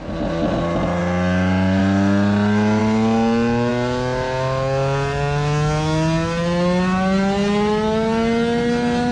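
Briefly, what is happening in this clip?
Two-stroke Derbi AM6 engine with a 100cc 2Fast kit, on a motorcycle making a full-throttle pull on a roller dyno to test ignition advance.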